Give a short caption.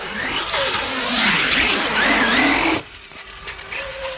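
Traxxas brushless electric RC monster truck driven hard, its motor whine rising and falling in pitch as it accelerates and slows, with tyres rumbling and scrubbing on concrete.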